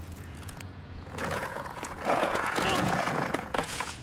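Skateboard wheels rolling on rough tarmac: a gritty rolling rush that builds from about one and a half seconds in and is loudest in the middle, then a few sharp knocks of the board near the end.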